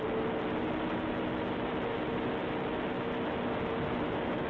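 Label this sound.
snowmobile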